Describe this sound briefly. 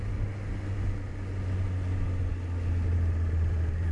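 Suzuki Bandit 600's inline-four engine pulling and slowing on the road.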